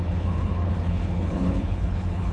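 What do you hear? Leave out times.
Snowplow truck's engine running steadily under load while plowing, heard from inside the cab as a deep, even drone, with a few faint knocks.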